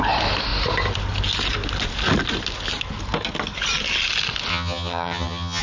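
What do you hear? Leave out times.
Bricks and soft, crumbly old mortar being worked loose by gloved hands: scraping and grinding of brick on mortar, with many small clicks and clinks of falling grit and fragments.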